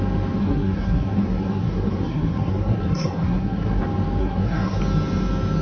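Steady low machine hum with several constant tones, and a faint click about three seconds in.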